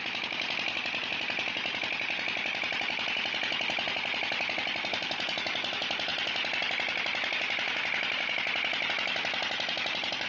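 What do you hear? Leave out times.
Old stationary diesel engine running a tubewell pump, with a steady, fast, even knocking beat.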